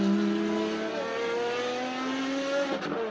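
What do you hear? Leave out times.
Ferrari XX-programme V12 track cars (FXX, 599XX) running hard. The engine pitch climbs and snaps down at each gear change, again and again, as the cars accelerate through the gears.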